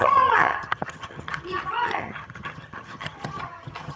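Quick footsteps and knocks from a hand-held phone being carried at a run, with two short high-pitched vocal cries that fall in pitch, one at the start and one about two seconds in.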